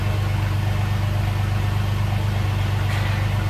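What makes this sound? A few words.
car engine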